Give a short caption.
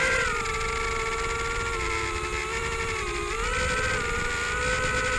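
The brushless motors and propellers of a small FPV quadcopter whine through the onboard micro camera's microphone.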